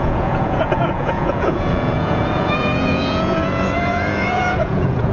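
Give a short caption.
Vehicle engine accelerating, heard from inside the cabin over road rumble.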